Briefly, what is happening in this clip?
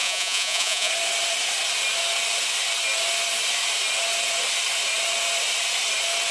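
Small CNC-controlled metal lathe running steadily while it turns a small metal part, with a steady high whine from the machine and a faint cutting hiss.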